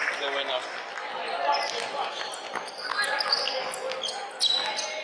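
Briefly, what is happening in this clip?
Basketball game play on a hardwood court: the ball bouncing and other short knocks, mixed with indistinct voices of players and spectators, echoing in a large hall.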